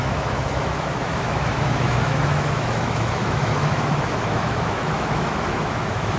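Steady low hum over a constant background rush, with no distinct hoofbeats or other single events.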